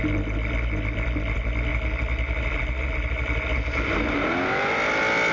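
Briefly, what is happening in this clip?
Big-block Chevy V8 of a Hondo drag boat, heard onboard.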